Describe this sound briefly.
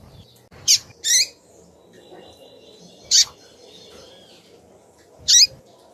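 Female double-collared seedeater (coleiro) calling: about a dozen short, sharp, high peeps, spaced irregularly and sometimes in quick pairs.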